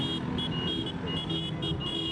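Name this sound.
car horn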